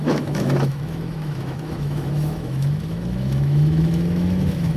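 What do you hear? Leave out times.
Car engine heard from inside the cabin while driving in slow traffic, its low hum rising and falling in pitch several times as the car speeds up and eases off. A few short, sharp clicks sound over it.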